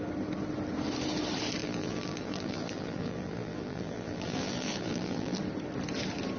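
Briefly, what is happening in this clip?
Rustling and crinkling handling sounds with scattered light clicks, over a faint steady hum.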